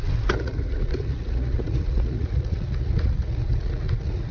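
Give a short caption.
Wind buffeting the microphone of a fork-mounted action camera as a mountain bike rides over dirt, paved and grassy tracks, with the front tyre and bike rattling over the ground.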